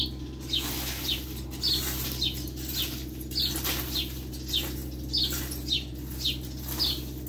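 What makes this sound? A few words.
rake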